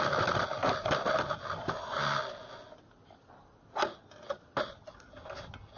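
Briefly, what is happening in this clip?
Bicycle ridden over a rough dirt lane: a continuous rolling whirr with rattling and clicking from the bike.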